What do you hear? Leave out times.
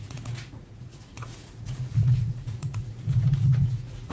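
Scattered quiet clicks of a computer mouse and keyboard keys as a list is randomized.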